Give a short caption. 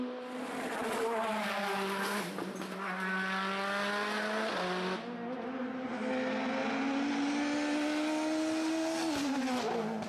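Race-tuned touring car engines at full throttle on a hillclimb, revving hard through the gears: each climb in pitch ends in a sharp drop at the gear change, over and over, as the cars pass one after another. Tyres squeal in the corners.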